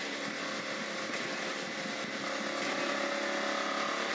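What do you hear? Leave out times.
Excavator-mounted vibratory pile driver shaking a steel sheet pile into the ground, a loud steady buzz with a held tone.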